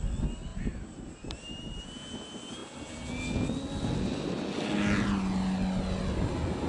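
Radio-controlled model Piper Cub taking off: its motor's whine climbs in pitch in steps as the throttle opens, then drops in pitch as the plane passes close by about four to five seconds in. Wind rumbles on the microphone underneath.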